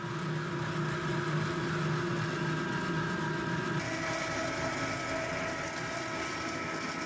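Ring-die pellet mill running with a steady mechanical hum made of several steady tones, pressing a fir wood chip and coffee grounds mix into pellets. About four seconds in the hum changes abruptly to a brighter, higher set of tones.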